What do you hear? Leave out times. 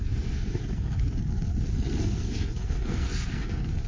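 Wind rushing and buffeting over a GoPro Hero5 Black's microphone at 20 to 50 mph downhill on snow, a steady loud rush with a deep rumble and irregular gusty surges, mixed with the hiss and scrape of snow beneath the rider.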